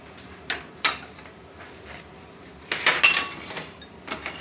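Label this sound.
skewer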